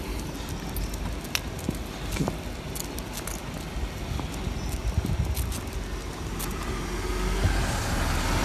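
A car pulling up slowly, its engine and tyres growing louder over the last couple of seconds as it comes close.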